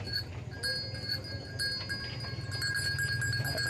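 Sheep grazing close by: grass and rice stubble being torn and chewed in quick, rough pulses that thicken from about three seconds in. A thin high tone sounds on and off.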